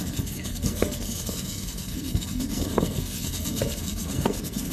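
Three handheld waterfall-with-strobe firework sticks hissing steadily as they spray sparks, with scattered sharp pops at irregular intervals.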